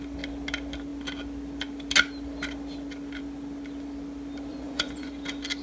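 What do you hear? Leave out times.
Scattered small plastic clicks and ticks as a 3D-printed maze sphere and its ring are turned in the hands, the parts knocking and rubbing against each other.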